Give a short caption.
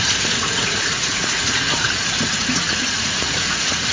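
Kitchen faucet running steadily into a saucepan of rice, the water splashing over the grains as they are rinsed to wash off the starch.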